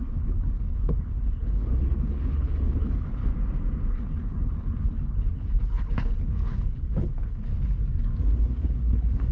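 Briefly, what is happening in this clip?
Cabin noise of a 1999 Honda Accord driving on a street: a steady low rumble of engine and tyres.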